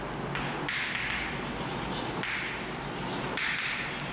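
Chalk writing on a blackboard: a run of sharp taps and short scratchy strokes as the letters are written.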